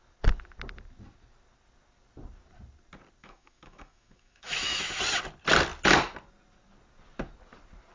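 Power driver spinning a body-panel fastener into a snowmobile for about a second, then two short, loud bursts as the fastener is driven home. A sharp knock about half a second in, and small clicks of handling.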